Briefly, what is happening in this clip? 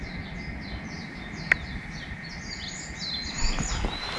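Birds chirping outdoors.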